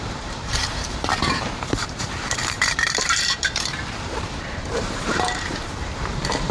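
Metal spray paint cans clinking and knocking together in a fabric backpack as it is packed, busiest from about one to four seconds in, with a few scattered clinks later.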